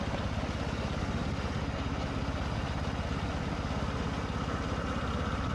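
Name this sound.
miniature locomotive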